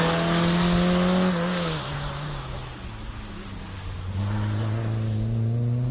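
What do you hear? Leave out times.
A VW Golf slalom car's four-cylinder engine is held at high revs.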